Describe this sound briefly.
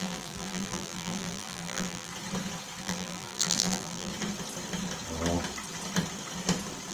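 Car alternator converted to a brushless motor, driving a bicycle's rear wheel through a chain: a steady low hum with the hiss and rattle of the spinning chain and sprockets. Sharp clicks come now and then as the rear gears are changed.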